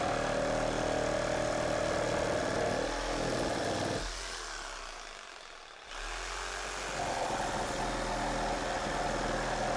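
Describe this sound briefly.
Makita JR3050T corded reciprocating saw cutting through a 50×150 mm wooden board with a Bosch S 644 D blade, held into the cut by a constant 5 kg load.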